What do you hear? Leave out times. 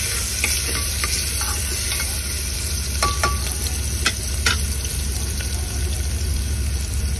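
Dal bubbling in steaming water in an open aluminium pressure-cooker pot, a steady hiss, while a spoon stirs it and now and then clicks against the metal.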